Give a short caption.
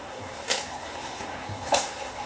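Glossy clear slime being squeezed and kneaded by hand, giving a dozen or so irregular wet clicks and pops as air pockets in it burst.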